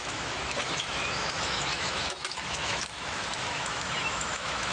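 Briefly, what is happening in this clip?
A large batter fritter deep-frying in a wide pan of hot oil over a charcoal fire, sizzling steadily with frequent small crackles. A ladle works in the oil, spooning it over the top of the fritter.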